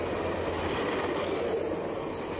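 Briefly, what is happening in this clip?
VIA Rail passenger train's stainless steel cars passing at track speed, a steady rumble and clatter of wheels on the rails.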